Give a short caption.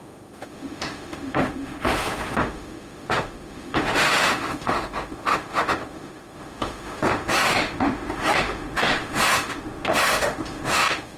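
Felt-tip marker scratching in short strokes as it is traced around a mold-box frame onto hardboard, with brief pauses between strokes.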